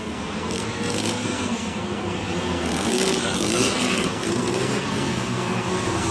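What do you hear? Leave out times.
Several banger racing cars' engines revving hard together, pitch rising and falling as they spin their wheels and shove against each other in a pile-up, with a few sharp knocks of cars hitting each other.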